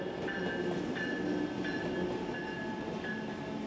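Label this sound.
train horn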